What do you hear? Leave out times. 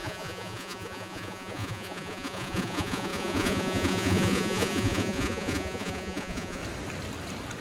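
Small sea waves washing in over rocks and stones at the shoreline.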